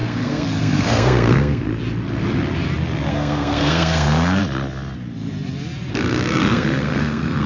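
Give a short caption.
Motocross dirt bike engines revving up and down on the track, the pitch climbing and dropping again and again as the riders throttle through jumps and corners.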